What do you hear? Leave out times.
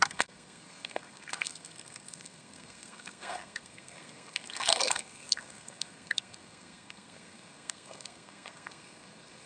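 Small water splashes and drips with light clicks as a pole-fishing float rig is handled, baited and swung out onto the water.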